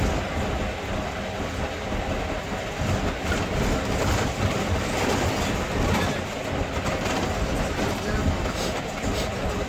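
Steady low rumble of a moving vehicle, with voices faint underneath.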